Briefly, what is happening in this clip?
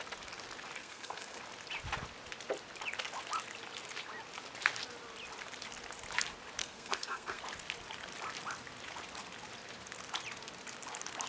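Domestic ducks dabbling in a shallow muddy puddle: many small quiet clicks and splashes of bills working the water and mud, with occasional short duck calls.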